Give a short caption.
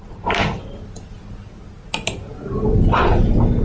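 Computer mouse clicking, about six short sharp clicks at irregular intervals.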